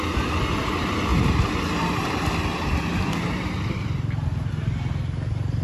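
Engines running on the road beside parked fire trucks, a steady low rumble with an engine hum, and a car driving past. There is a surge about a second in, and the hum is strongest in the second half.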